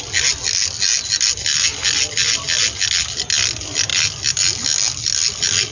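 A fishing reel ratcheting in a steady rhythm, about three or four strokes a second, while a hooked rohu is being played.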